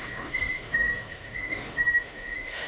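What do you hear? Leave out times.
Night insect chorus: crickets and other insects trilling steadily and high-pitched.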